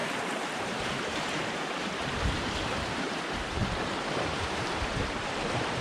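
Fast river water rushing and splashing through a riffle around a kayak, with wind buffeting the microphone in low, irregular rumbles.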